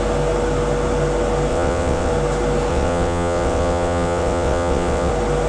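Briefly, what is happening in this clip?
Steady electrical hum and hiss with one constant mid-pitched tone, like a fan or appliance running.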